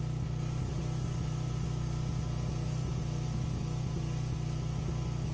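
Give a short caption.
Car engine and road noise heard from inside the cabin while driving: a steady, even hum.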